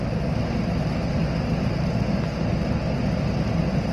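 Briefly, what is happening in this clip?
Steady, even hum and hiss of background noise, unchanging throughout.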